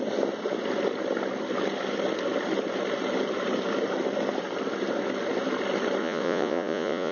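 1991 Evinrude 3 hp two-stroke outboard motor running steadily in a test tub, its propeller churning the water.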